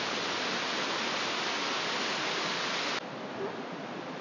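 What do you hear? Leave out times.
Steady rushing of a shallow mountain river flowing over rocks and rapids below a small weir, loud and even.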